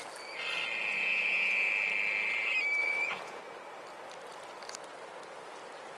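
Young bull elk bugling: one long, high whistle of about three seconds with a faint low tone under it, stepping down in pitch at the end. It is a rutting call.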